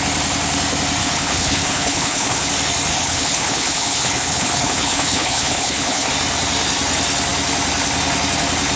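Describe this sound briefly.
Band sawmill sawing lengthwise through a log: a steady machine drone from the mill's drive, with the blade's even hiss in the wood laid over it.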